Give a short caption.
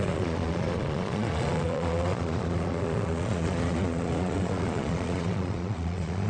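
Several demolition derby car engines revving up and down together, with a few knocks of impact in between.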